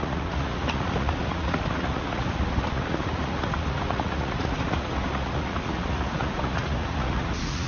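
Steady rain falling, a constant hiss with scattered sharp drop ticks; the hiss turns brighter just before the end.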